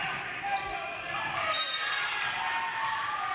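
A basketball bouncing on a hardwood gym floor, with overlapping voices of players and spectators echoing in the gym.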